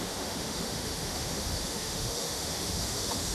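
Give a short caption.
Stream water rushing over rocks and down a small cascade.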